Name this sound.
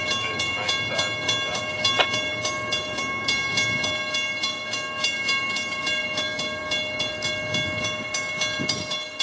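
train horn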